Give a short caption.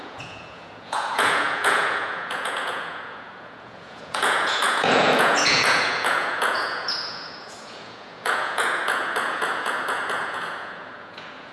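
Table tennis ball clicking off rackets and the table in several bursts of quick, sharp taps with a ringing edge.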